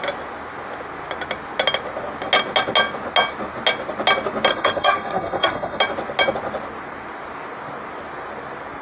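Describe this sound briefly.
Glass jar clinking as it is handled and rubbed by hand to clear its label residue.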